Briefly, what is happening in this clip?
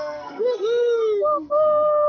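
A person cheering with long drawn-out whoops.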